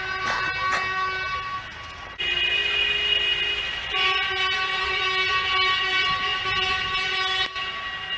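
Vehicle horns of a protest convoy held in long steady blasts, several at different pitches sounding together. The mix of horns changes about two seconds in and again about three and a half seconds in, with a short dip near the end.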